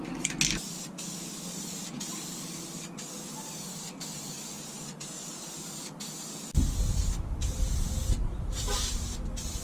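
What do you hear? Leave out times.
Aerosol can of Deft semi-gloss clear lacquer wood finish spraying in a steady hiss, broken by many brief pauses between passes.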